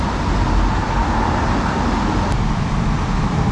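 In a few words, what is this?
background noise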